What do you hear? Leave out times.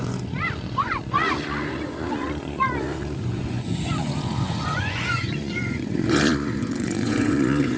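Dirt bike engines revving on a motocross track, over a steady engine drone. The pitch rises and falls again and again as the throttle is worked.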